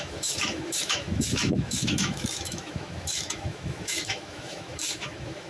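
Socket ratchet clicking as it is worked back and forth to tighten the bolt holding a boat trailer's bow roller. Sharp clicks come about twice a second at first, then more sparsely.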